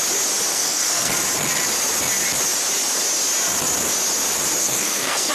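Live band and crowd at a concert, so loud that the recording overloads into a steady roar. The vocals barely stand out from the wash.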